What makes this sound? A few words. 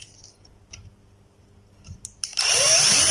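power drill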